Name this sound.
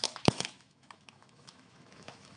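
car tyre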